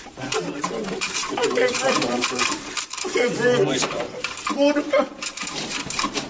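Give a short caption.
Rapid clicking and rattling of restraint-chair straps and buckles being pulled tight and fastened by several hands.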